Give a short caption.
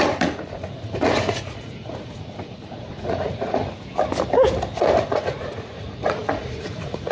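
Belgian Malinois giving short, excited barks and yelps in play, several separate calls.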